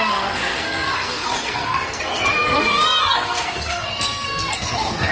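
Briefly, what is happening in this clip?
A basketball being dribbled on a hardwood gym floor, with frequent short high squeaks of sneakers on the court and the voices of players and spectators, echoing in a large gym.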